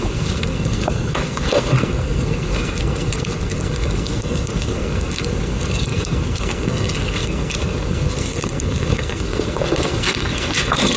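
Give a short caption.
Small clicks and taps of fried meat pieces and a utensil against a metal serving tray.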